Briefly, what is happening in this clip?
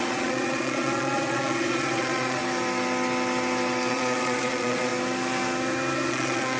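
Porter-Cable benchtop jointer running with a steady, high-pitched motor whine; the pitch dips slightly several times as a board is pushed across the cutterhead.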